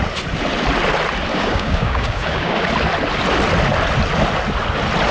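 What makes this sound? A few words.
waves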